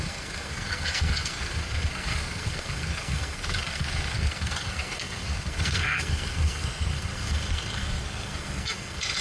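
Land Rover Discovery engine running at low revs while the 4x4 crawls over rough, muddy ground, with a low, uneven rumble. Scattered creaks and clicks are heard, along with a short falling squeal about two-thirds of the way through and a quick run of sharp clicks near the end.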